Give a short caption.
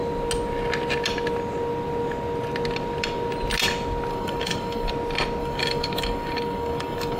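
Small metal clicks and knocks of a chain grinder's vise assembly being fitted onto its base by hand.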